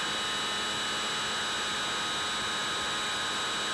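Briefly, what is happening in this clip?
Electric motor and propeller of a Bixler 3 model plane running steadily with a high whine. The pitch shifts in small sudden steps a few times as the throttle changes.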